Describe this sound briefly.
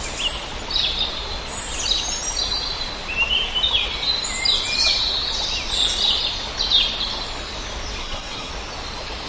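Songbirds calling in short, high-pitched chirping phrases in three bouts, over the steady rushing of a small stream.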